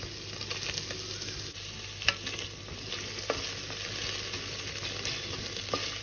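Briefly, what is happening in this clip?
Boiled potato cubes, onions and curry leaves frying in hot oil in a stainless steel pan, sizzling steadily while a spatula stirs them, with a few knocks of the spatula on the pan.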